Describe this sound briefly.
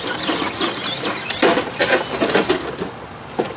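Axial SCX10 radio-controlled rock crawler clattering and scraping as it climbs over concrete rubble and a wooden beam.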